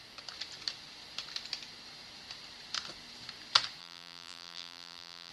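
Typing on a computer keyboard: irregular, scattered keystrokes as a short search phrase is entered, with one sharper, louder key click a little past three and a half seconds in.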